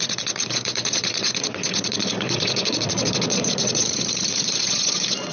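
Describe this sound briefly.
A bristle brush scrubbing a wet, rusty metal engine part in rapid back-and-forth strokes.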